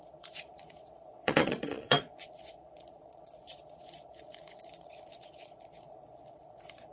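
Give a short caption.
Glossy slime being handled and stretched by hand.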